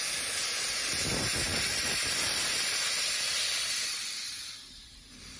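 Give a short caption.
Steam locomotive Lilly Belle, a Baldwin-built 2-6-0, blowing off steam from its open cylinder cocks as it starts away from the station. The hissing comes in surges.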